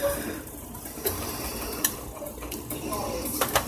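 A few faint, scattered clicks of a metal fork against a glass baking dish as it pulls apart oven-baked ribeye steak.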